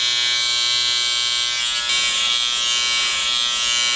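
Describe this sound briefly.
Electric hair clippers buzzing steadily as they cut a taper at the neckline and sideburns, their tone shifting a little several times as the blade works through the hair.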